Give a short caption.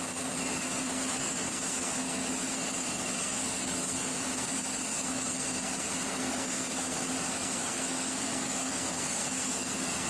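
Compressed air hissing steadily from a leaking UL valve under an Indian Railways electric locomotive, the leak that has cut off the locomotive's tractive effort. A steady hum runs underneath.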